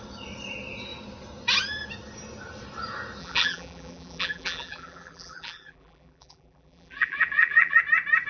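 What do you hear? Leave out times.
White-breasted nuthatch calling.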